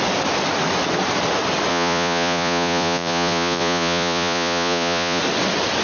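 Rushing water: a steady, unbroken rush that stays at one level throughout.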